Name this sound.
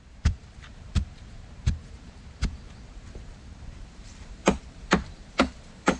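knocking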